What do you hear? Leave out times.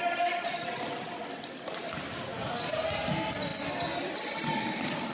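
Basketball being dribbled on a hardwood gym floor during a game, with players' and spectators' voices echoing around a large gymnasium.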